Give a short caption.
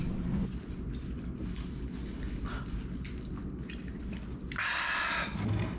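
A person chewing a mouthful of burger, with small wet mouth clicks over a low room hum.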